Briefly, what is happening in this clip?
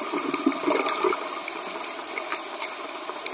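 Underwater ambience: a steady watery hiss flecked with many small scattered clicks and crackles.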